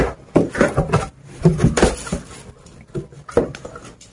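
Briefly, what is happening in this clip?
Utility knife slicing through packing tape on a cardboard box.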